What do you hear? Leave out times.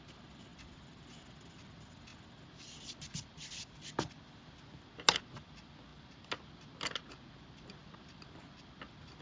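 Coloured pencils and paper being handled: sharp clicks and taps of pencils.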